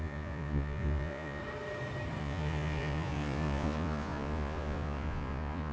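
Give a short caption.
A rail vehicle running.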